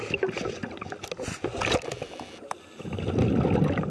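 Underwater, a grey seal mouthing and nosing the camera housing: a scatter of sharp clicks and knocks. About three seconds in comes a low bubbling rumble of a diver's exhaled scuba bubbles.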